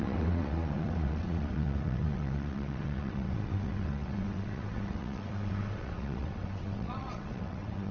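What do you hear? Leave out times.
City road traffic: engines running and tyres on the road.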